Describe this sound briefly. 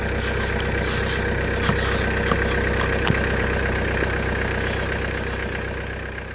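Plastic ice scraper rasping over a frosted car windshield in quick repeated strokes, over the steady hum of an idling car engine.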